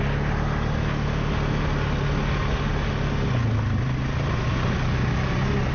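Two ATVs driving slowly past at low throttle, their engines running with a steady low note that dips briefly about halfway through.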